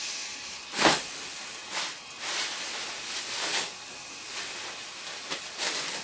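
A series of faint, short swishes of a paintbrush stroking across canvas, the loudest about a second in.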